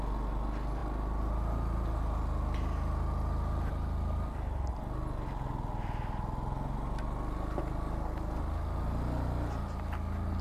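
Motorcycle engine running steadily under load while riding over a rough off-road track, with a few sharp knocks along the way.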